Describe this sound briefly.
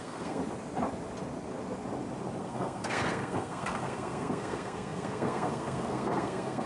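JNR C62 steam locomotive (2C2, 4-6-4) rolling past at track level.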